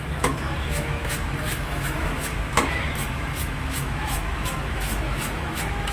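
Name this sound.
scraping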